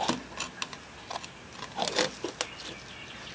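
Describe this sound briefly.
Small metal parts of an adjustable scooter kickstand handled on a shop mat: clinks and sharp metal clacks.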